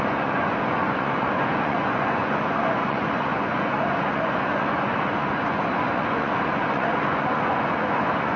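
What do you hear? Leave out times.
Steady railway-station ambience: indistinct chatter of many voices mixed with a constant hum of distant traffic, with no clear words and no distinct events.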